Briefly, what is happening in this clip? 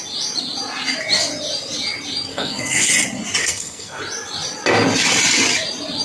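Flour being tipped and scraped out of a steel bowl into a ceramic bowl: a few soft rustling, scraping knocks.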